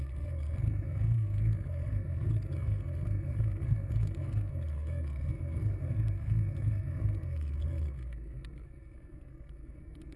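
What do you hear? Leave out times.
ATV engine running under throttle with uneven surges as the quad rides along.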